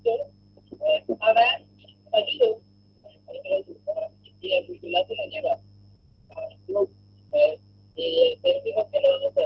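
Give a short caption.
Speech from a video's soundtrack relayed through a video call, muffled and hard to make out, in short broken bursts over a steady low hum.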